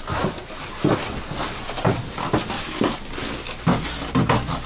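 Handling noise: a box of gloves and shop rags being moved and set down, with soft rustling and about half a dozen sharp knocks and clicks over a few seconds.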